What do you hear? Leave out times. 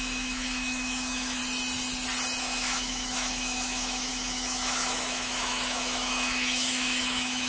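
Richu hand-held electric blower running steadily, its motor giving a constant hum with a thin high whine above it while air rushes out of the nozzle.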